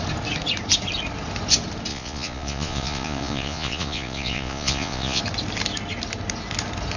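Plastic chocolate-bar wrappers crinkling and rustling in the hands as the bars are sorted and laid down, with a single knock near the end. Birds chirp in the background over a steady low hum.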